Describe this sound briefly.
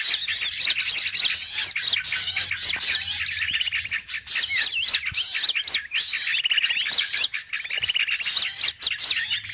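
Bird-lure recording of a noisy chorus of many small songbirds: dense, overlapping high chirps and twitters that never let up.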